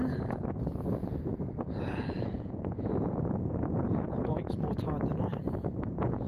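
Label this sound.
wind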